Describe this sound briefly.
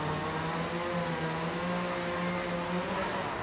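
A distant motor hums faintly over a steady background hiss.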